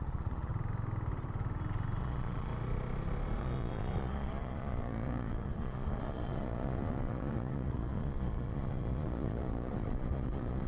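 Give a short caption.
Motorcycle accelerating hard onto the highway, its engine pitch rising in several climbs as it shifts up through the gears, under heavy wind rush on a helmet-mounted camera.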